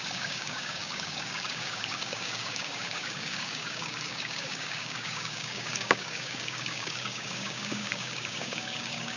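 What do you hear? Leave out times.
Koi pond fountain running: a steady trickle and splash of water falling into the pond. A few brief clicks stand out at scattered moments.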